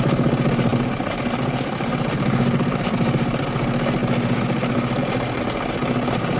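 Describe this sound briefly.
Small bench metal lathe running steadily, its motor and drive humming, while the cutting tool is fed in a little further for a taper cut. The hum swells slightly a few times.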